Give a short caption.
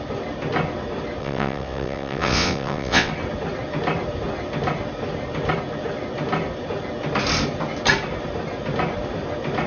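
Early-1900s Nayler hot tube oil engine running steadily, on its first run after repairs to the inlet valve seats and resetting of the exhaust valve clearances.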